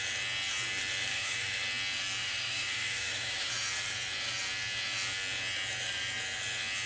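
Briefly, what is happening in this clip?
Rechargeable electric lint remover (fabric shaver) buzzing steadily as it is run over a cotton pillowcase, its blades shaving off the pills of fuzz.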